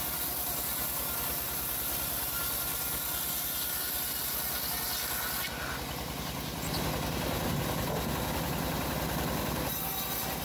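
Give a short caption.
Homemade band sawmill ripping a teak log lengthwise: the blade hisses through the wood in three long cuts, with short breaks between them where the sawmill's drive engine keeps running steadily.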